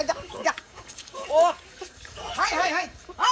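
Several women's voices shouting and crying out during a scuffle, in short bursts whose pitch slides up and down.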